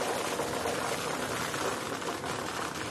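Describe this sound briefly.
Garlic bulbs pouring out of a plastic tub into a mesh sack.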